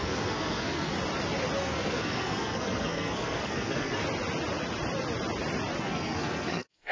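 Loud steady rush of water in a rain-collapsed road, where muddy water fills the cavity under the broken pavement. It cuts off suddenly about seven seconds in, and a different steady high hum follows.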